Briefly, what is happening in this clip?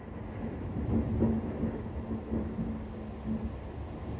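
Thunder during a severe thunderstorm.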